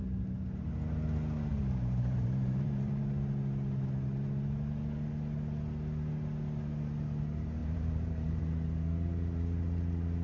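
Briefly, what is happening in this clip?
A vehicle engine running at a steady pace.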